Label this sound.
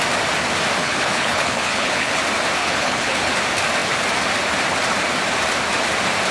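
rain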